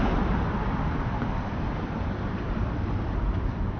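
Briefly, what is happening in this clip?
Wind buffeting the microphone and road noise while riding a bicycle along a footpath beside a road.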